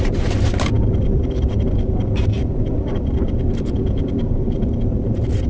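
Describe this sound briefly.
Aluminium foil crinkling and crackling in short, scattered clicks as a whole tilapia is handled and stuffed on it, over a steady low hum.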